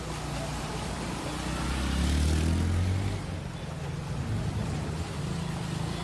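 Motorcycles riding through shallow floodwater: a small engine running under a wash of splashing water, loudest about two seconds in.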